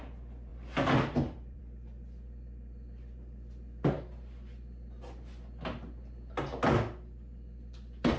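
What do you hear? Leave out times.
Wooden panels and parts being lifted, knocked and set down on a wooden CNC table: about a dozen scattered thumps and clunks.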